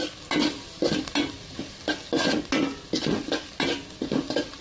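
Metal spatula scraping and knocking against an aluminium pot, in irregular strokes about twice a second, as sliced onions and green chillies are stir-fried in oil, with a steady sizzle of frying underneath.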